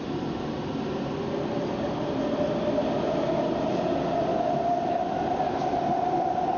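SMRT C151 metro train accelerating away from a station, heard from inside the car: a motor whine climbs slowly and steadily in pitch over the rumble of the wheels on the rails, growing a little louder.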